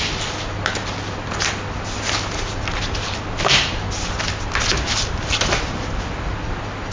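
Irregular soft rustling and light clicks, with one sharper click about three and a half seconds in, over a low steady hum.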